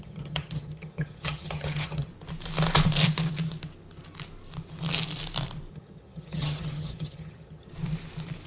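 Plastic plant packaging crinkling and tearing as it is handled and pulled away from a potted plant, in irregular rustling bursts, loudest about three seconds in and again around five seconds.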